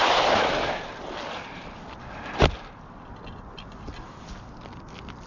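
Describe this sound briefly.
Asphalt shingles being handled on a roof.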